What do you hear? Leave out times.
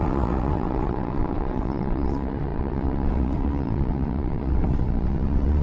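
Steady road noise of a car driving, tyre and engine rumble heard from inside the car.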